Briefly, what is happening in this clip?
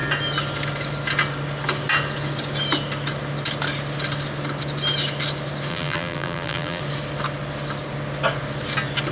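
Metal cable fitting and hardware clinking and scraping against a mower's steel frame as a control cable is fished through a slot. Scattered light clicks.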